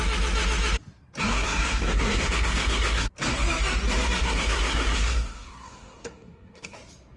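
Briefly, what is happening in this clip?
Mazda RX-7 FC's 13B rotary engine being cranked by its starter in about five long tries with short pauses between, pulsing evenly but not catching. The battery is running down.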